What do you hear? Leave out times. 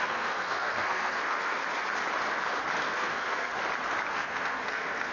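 An audience applauding.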